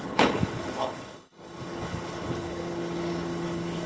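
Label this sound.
catcher's mitt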